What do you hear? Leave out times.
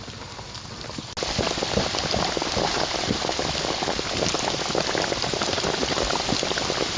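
Hot oil in a large wok bubbling and crackling as coated chicken breast pieces deep-fry: a dense sizzle full of small pops.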